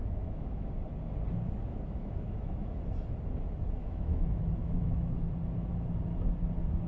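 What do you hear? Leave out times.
Steady engine and road rumble inside a semi-truck cab on the highway.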